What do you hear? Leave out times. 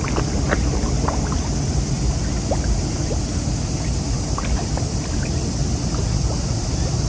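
Koi crowding at the surface of a pond, stirring and splashing the water, with a few short sharp splashes.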